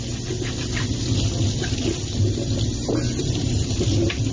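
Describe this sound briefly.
Tap water running steadily into a stainless steel sink as a clear plastic vacuum dust bin is rinsed under it, with a few sharp knocks as the bin is handled.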